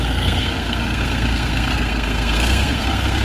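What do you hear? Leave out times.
Tractor's diesel engine running steadily.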